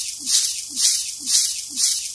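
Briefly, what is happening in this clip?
Water poured from a large plastic bottle onto dry ground.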